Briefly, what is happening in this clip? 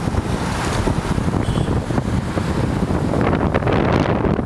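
Wind buffeting the microphone of a moving motorcycle at road speed, a loud, rough, steady rush, with the motorcycle's engine and road noise underneath.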